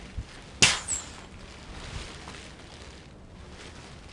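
A deflating kite's canopy fabric snapping once, a sharp crack about a second in with a quick second flick, then light rustling of the loose fabric.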